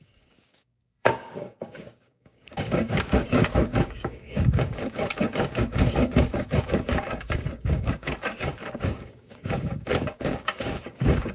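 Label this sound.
knife chopping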